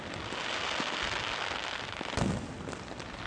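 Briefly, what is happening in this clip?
Aerial firework shells bursting overhead.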